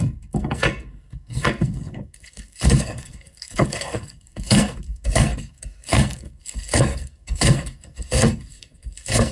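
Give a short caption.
Kitchen knife slicing through zucchini and onion onto a wooden cutting board.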